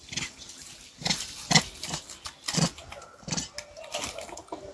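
Rhesus macaque eating a peeled banana close up: a run of about six short, loud biting and chewing noises, each lasting under half a second.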